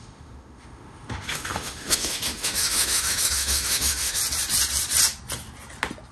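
Sandpaper scrubbed rapidly back and forth along the steel blade of an old drawknife, a dense rasping hiss that starts about a second in and stops about four seconds later.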